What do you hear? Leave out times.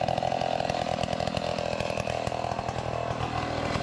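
Two-stroke chainsaw cutting a dead coconut palm trunk.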